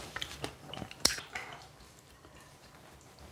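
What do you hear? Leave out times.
Close-up mouth sounds of a person eating clam kalguksu and spicy kimchi.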